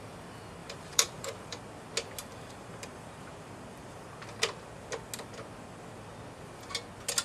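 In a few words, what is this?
ratchet wrench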